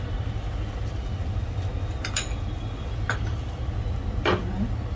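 A steel spoon clinking lightly against dishes: three short clicks in the second half, the first one doubled, over a steady low hum.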